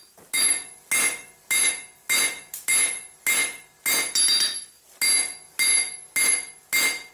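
Hand hammer striking hot steel on an anvil, drawing out a forged railroad-spike blade. Steady blows come about one every half second, each with a bright metallic ring.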